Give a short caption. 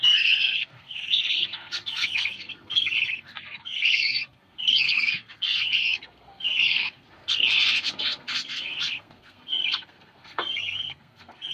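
Caged budgerigars chirping.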